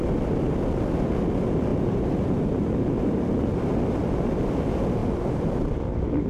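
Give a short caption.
Onboard sound of a Kawasaki KX450F single-cylinder four-stroke dirt bike ridden on a paved race track, with wind rushing over the camera microphone. The engine note rises and falls.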